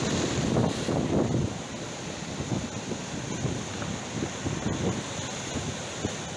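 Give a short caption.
Rough sea surf: waves breaking and foaming as they wash ashore.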